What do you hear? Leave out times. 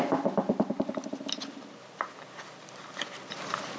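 Small parts of a motorcycle brake master cylinder being handled on a towel-covered bench.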